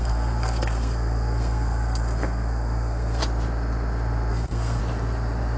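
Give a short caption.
Steady low background hum with a few faint, short ticks.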